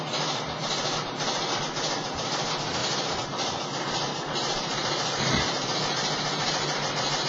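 Washing machine running with an unbalanced load, a steady mechanical noise.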